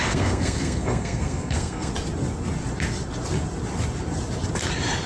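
Bread dough being kneaded by hand on a countertop: faint pushing and rubbing, with a few light knocks.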